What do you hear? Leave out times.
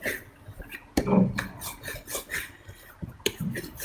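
Hands rolling and pressing bread dough into a log on a silicone baking mat: soft, irregular rubbing and patting.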